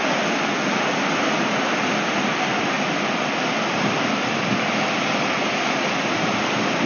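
Rough sea breaking as heavy surf against a rocky shore: a steady rushing wash of noise with no single crash standing out.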